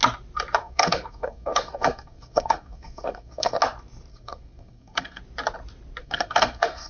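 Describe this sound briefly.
Small precision screwdriver tightening the screw terminals on a Zooz ZEN16 relay: an irregular run of small sharp clicks and ticks as the blade works the screws and the wires are handled.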